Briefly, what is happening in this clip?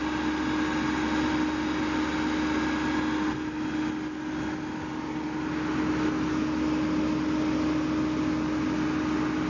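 Yanmar 3TNV84T three-cylinder turbo diesel on a John Deere 7500 E-Cut mower running.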